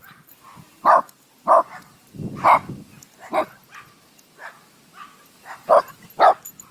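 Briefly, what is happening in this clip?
Small dogs yapping and barking in play.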